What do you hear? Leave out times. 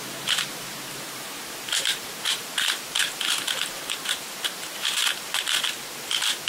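Valk 3 3x3 speed cube being turned fast: rapid runs of sharp plastic clicks as the layers snap round, broken by short pauses.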